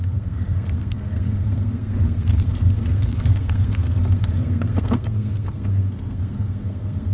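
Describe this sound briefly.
Car driving steadily on a gravel road: a continuous low engine hum and tyre rumble, with scattered sharp ticks from loose stones under the tyres.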